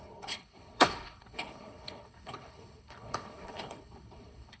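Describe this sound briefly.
Hand tools prying at the plastic clips of a car's front grille emblem: scattered small clicks, taps and scrapes of plastic on plastic.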